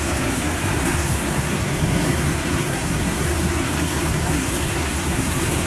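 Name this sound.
engine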